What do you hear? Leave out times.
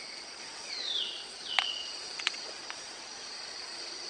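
Steady shrill chorus of forest insects, a high pulsing buzz.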